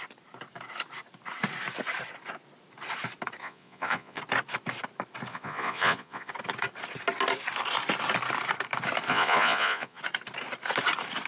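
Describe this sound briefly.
A cardboard box being opened and handled, with plastic bags of loose building bricks crinkling.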